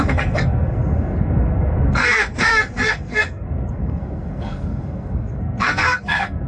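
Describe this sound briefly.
Duck quacking in four loud bursts of three to five short, rapid quacks each, over a low wind rumble on the microphone.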